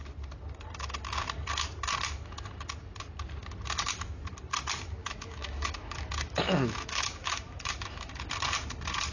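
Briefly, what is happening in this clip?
Latch Cube, a 3x3 twisty puzzle with latched one-way faces, clicking as its layers are turned to scramble it.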